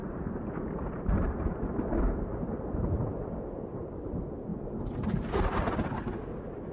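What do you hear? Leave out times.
Rolling thunder.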